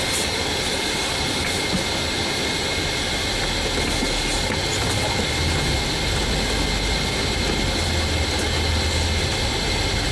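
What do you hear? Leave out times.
Interior noise of a bus driving through town streets: the engine's low rumble swells and eases as it pulls away and slows, under a steady faint high whine.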